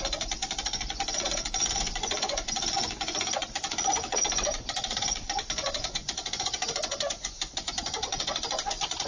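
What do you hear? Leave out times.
Popup camper roof-lift crank being turned by hand, its gearing making rapid, steady clicking as the roof goes up.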